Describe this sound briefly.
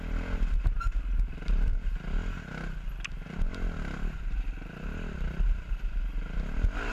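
Dirt bike engine revving up and down over and over as it is ridden, with wind rumbling on the helmet-mounted microphone and scattered knocks and clatter from the bike over rough ground.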